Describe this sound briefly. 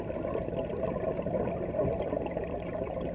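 Scuba diver breathing through a regulator underwater.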